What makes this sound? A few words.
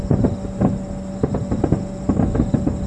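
fireworks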